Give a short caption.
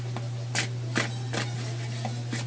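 Tarot cards being shuffled and handled: irregular soft snaps and taps of the cards.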